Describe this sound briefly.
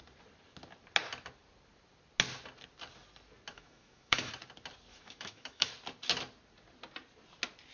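Plastic display bezel of a laptop screen lid being prised off by hand: irregular sharp clicks and snaps as its retaining clips pop loose, coming in clusters with short pauses between.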